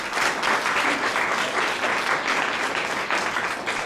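Audience applauding: many hands clapping in a dense patter that breaks out suddenly.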